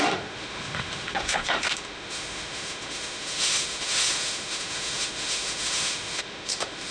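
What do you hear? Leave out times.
Handling sounds of camp cooking. First come metal clunks from a portable gas heater being set down. Scattered knife taps on a wooden cutting board follow.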